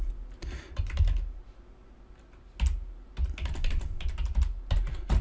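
Typing on a computer keyboard: a short run of keystrokes, a pause of about a second and a half, then a longer, quicker run.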